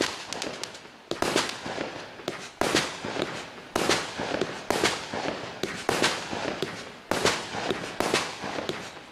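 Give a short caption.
Klasek Šašek firework cake firing shot after shot, a rapid series of sharp bangs from the launches and breaks.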